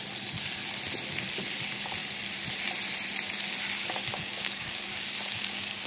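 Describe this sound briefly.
Lamb kofta patties frying in shallow oil in a steel frying pan over a gas flame: a steady sizzle, with a few faint pops.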